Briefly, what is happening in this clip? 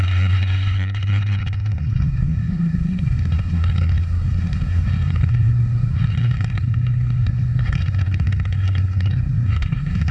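Tow boat's engine running steadily at speed, with rushing wind and water.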